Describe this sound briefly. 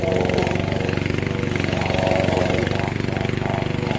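Vigorun remote-control tracked mower's petrol engine running steadily as it mows long grass. Its pitch dips and recovers several times.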